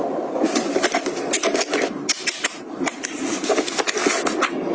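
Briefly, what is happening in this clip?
Close-up handling sounds of plastic travel bottles and a nylon toiletry bag being packed: many quick clicks and taps of plastic over rustling fabric and mesh.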